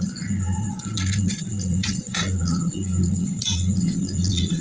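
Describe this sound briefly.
A knife clicking faintly against a steel plate while cutting a slab of soft candy.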